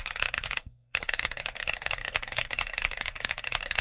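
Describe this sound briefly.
Fast typing on a Leobog Hi98 mechanical keyboard with Leobog Barbie linear switches and PBT Cherry-profile keycaps: a dense, continuous run of keystrokes broken by several short pauses.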